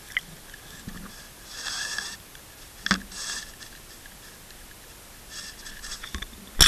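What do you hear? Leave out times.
Water heard through a Water Wolf underwater camera's housing: gurgles and splashes with sharp knocks and clicks.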